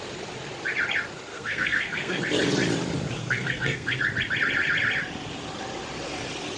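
A bird chirping faintly in a few quick runs of rapid, evenly repeated high notes over a low background hiss.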